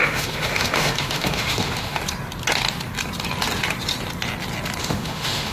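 Shiba Inu puppies scuffling over toys on a hardwood floor: scattered, irregular clicks and scrapes of claws and plastic toys on the boards.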